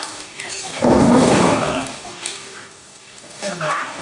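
Plastic toy maraca shaken in one loud, rattling burst lasting about a second, starting about a second in. Voices are heard around it at the start and near the end.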